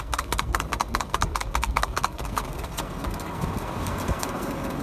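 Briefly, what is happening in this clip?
Horse's hooves clip-clopping in a fast, even rhythm, crisp and sharp on the road surface.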